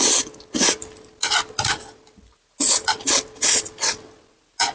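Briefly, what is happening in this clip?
Close-miked eating sounds of sauced enoki mushrooms being bitten, sucked in and chewed. It starts as a few scattered mouth noises.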